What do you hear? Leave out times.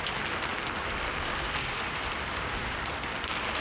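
Steady rain falling, an even hiss with scattered sharper drop ticks.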